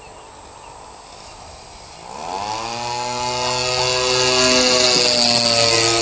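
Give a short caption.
Giant-scale RC airplane's 25cc engine, converted from a Cub Cadet (Stihl) string trimmer, flying past.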